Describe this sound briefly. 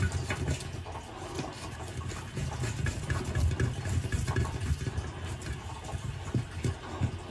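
Metal pop-up drain stopper being worked into a porcelain sink's drain by hand: scattered small clicks, taps and scrapes of metal on the drain.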